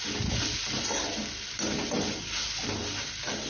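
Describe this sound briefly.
Metal spatula stirring and scraping fried gongura leaves and onions around a metal wok, over a steady sizzle of hot oil.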